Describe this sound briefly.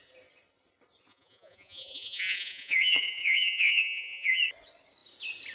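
Several birds chirping and singing.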